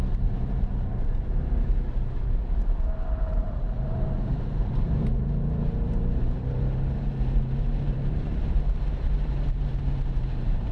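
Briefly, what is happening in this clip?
2015 Ford Mustang GT's 5.0-litre V8 heard from inside the cabin under hard track driving, its note climbing repeatedly as it accelerates and dropping as it lifts, with a steady low road and wind rumble underneath.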